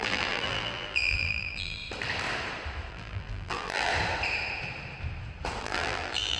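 Squash rally: the ball striking rackets and the court walls about every second or two, echoing in the enclosed court, with shoes squeaking briefly on the wooden floor between shots.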